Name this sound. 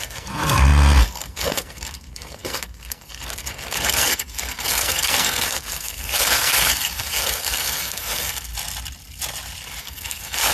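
packaging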